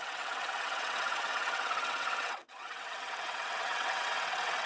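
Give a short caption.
Electric domestic sewing machine stitching a three-point zigzag hem on cotton jersey. It runs in three long runs with a faint motor whine.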